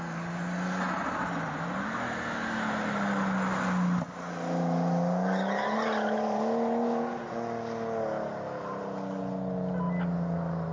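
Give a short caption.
Nissan R32 Skyline driven hard around an autocross course.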